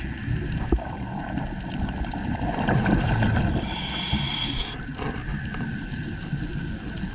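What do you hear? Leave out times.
A diver breathing underwater through a regulator.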